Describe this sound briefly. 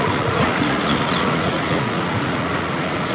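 Loaded container flat wagons of a freight train rolling past: a steady rumble of steel wheels on the rails, with a few faint clicks.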